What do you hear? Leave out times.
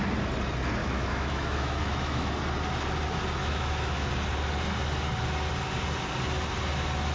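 Sonalika tractor's diesel engine running steadily under heavy load as it pulls a fully loaded earth trolley up a steep sandy climb.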